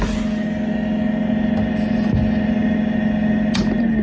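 Apple Macintosh SE running with a steady hum. A single sharp click near the end is its rear rocker power switch being flipped off after the 'safe to switch off' shutdown screen.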